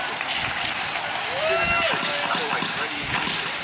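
Electric radio-controlled touring cars racing: a high-pitched motor whine rises as the cars accelerate, with a few scattered clicks in the second half.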